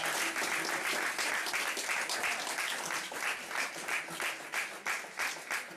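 Audience applause with many people clapping at once, which settles about halfway through into steady rhythmic clapping in unison, about three claps a second.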